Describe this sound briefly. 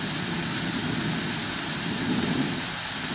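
Oxy-acetylene welding torch flame hissing steadily as it melts a small gap in thin steel sheet metal.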